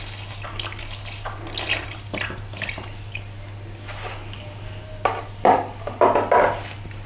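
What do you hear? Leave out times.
Milk pouring from a carton into flour in a steel bowl.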